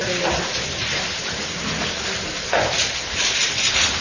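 Press-room commotion: a steady hiss of rustling and movement with faint voices, turning suddenly busier about three-quarters of the way through.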